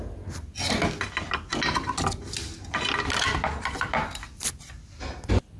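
Hands handling a metal-cased switch-mode power supply on the bench: irregular rubbing, scraping and small clicks, with one sharp knock a little before five and a half seconds in.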